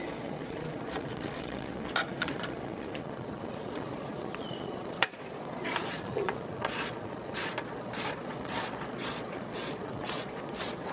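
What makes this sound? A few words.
ratchet wrench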